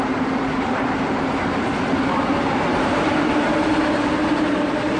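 EP07 electric locomotive hauling a train of passenger coaches past, a loud steady electric hum that rises slightly in pitch, with the coaches rolling by on the rails.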